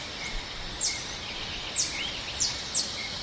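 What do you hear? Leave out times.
Jungle night ambience recording.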